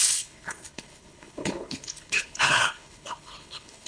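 A man drinking a small cup down in one go: a short hissing slurp at the start, then a few short gulping and breathing sounds.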